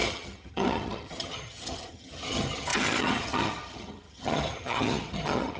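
Repeated scraping and rubbing strokes, about six of them, each starting sharply and fading within half a second or so.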